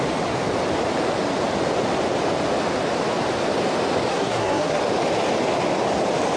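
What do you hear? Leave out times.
Fast-flowing river water rushing through a shallow, foamy run.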